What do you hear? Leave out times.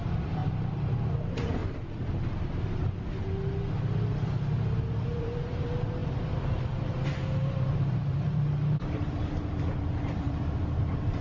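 City bus driving, heard from inside its cabin.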